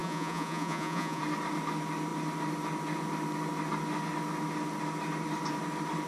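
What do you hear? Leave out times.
Steady mechanical hum with a few fixed tones.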